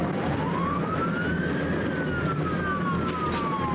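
Police car siren on a slow wail, rising in pitch for about two seconds and falling for about two more, over a steady low rumble.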